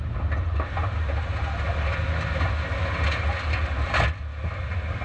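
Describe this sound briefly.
Onboard sound of a long-travel Subaru Outback driven fast over a rough gravel track: a steady low rumble of engine, tyres and wind with a rattling clatter over the stones, and three sharp knocks from the suspension or body hitting bumps.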